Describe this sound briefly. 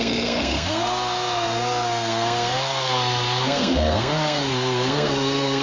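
Chainsaw running at full throttle, cutting through a felled pine log (bucking it into lengths). Its pitch dips and recovers several times as the chain works in the wood.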